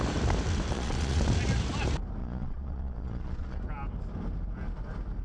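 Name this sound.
wind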